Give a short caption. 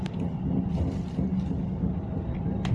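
Tram running steadily, heard from inside the passenger cabin: a constant low rumble and hum with occasional short clicks and rattles.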